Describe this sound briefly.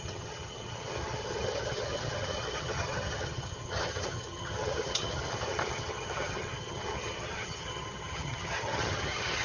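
Scale RC crawler trucks' electric motors and geared drivetrains whining as they crawl over tree roots and dry leaves, with scattered clicks and crunches from the tyres.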